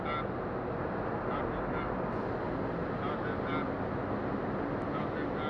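Steady, loud rumble of a running vehicle, with people talking faintly over it.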